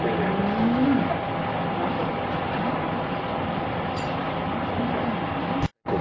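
Steady dining-room background noise: an even hiss with a thin constant hum beneath it and a faint murmur of a voice about a second in. The sound cuts out completely for a moment near the end.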